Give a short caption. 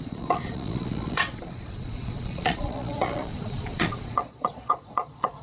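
Cleaver knocking on a wooden cutting board while cutting garlic.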